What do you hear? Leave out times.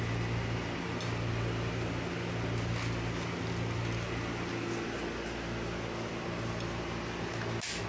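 Steady hum of a running fan motor.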